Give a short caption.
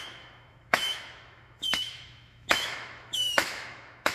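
Fireworks going off.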